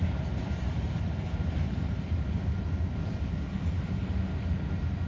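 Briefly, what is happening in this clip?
Freight train cars rolling past steadily, their wheels running on the rails in an unbroken low rumble.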